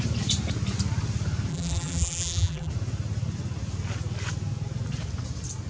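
A steady low motor hum, like an engine running, with scattered small clicks. A brief high-pitched call comes about one and a half seconds in.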